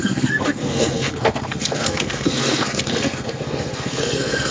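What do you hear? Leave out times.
Dirt bike engine idling steadily at a fast, even beat.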